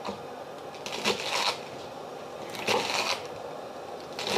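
Chef's knife chopping snow peas on a wooden cutting board: short runs of quick taps of the blade on the board, about every second and a half.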